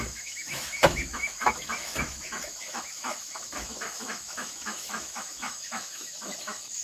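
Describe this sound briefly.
Chickens clucking on and off over a steady high-pitched drone of insects.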